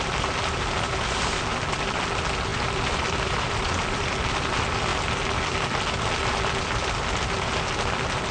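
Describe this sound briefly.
Heavy rain falling steadily on a tent, an even hiss with a faint steady hum underneath.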